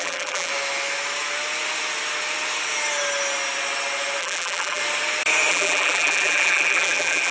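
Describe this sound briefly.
Angle grinder with a cutting disc cutting through the steel of an old circular saw blade: a steady motor whine over the hiss of the disc grinding metal, the pitch shifting a little a few times.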